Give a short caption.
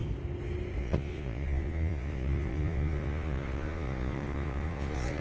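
Road traffic heard from inside a moving vehicle: a steady low engine and road rumble, with car horns honking.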